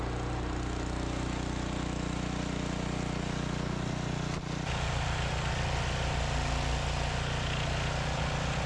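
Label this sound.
snowblower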